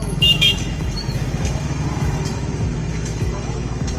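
Busy street traffic with engines running and people talking; a vehicle horn toots twice in quick succession about half a second in.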